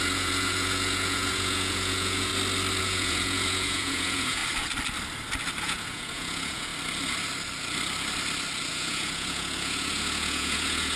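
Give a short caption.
Ice go-kart engine running under way, heard onboard the kart.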